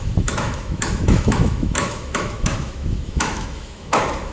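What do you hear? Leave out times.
Hammers driving nails through 2"x3" timber purlins into wooden roof rafters: irregular sharp strikes, some with a short ring.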